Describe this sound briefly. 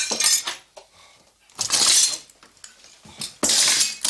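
A frosted glass door panel kicked in and shattering.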